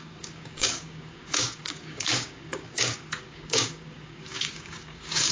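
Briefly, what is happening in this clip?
Hands squeezing, poking and stretching a large lump of glitter slime: sharp, wet, sticky pops and clicks as fingers press in and pull free.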